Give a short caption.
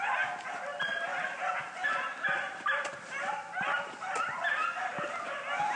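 A pack of hounds baying together in full cry, many overlapping voices in quick repeated calls, the sound of dogs running a hot scent trail.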